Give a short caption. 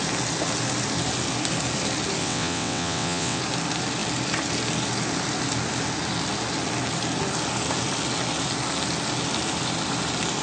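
Raw chicken and pork belly sizzling in a hot pot of sautéed onion and carrot.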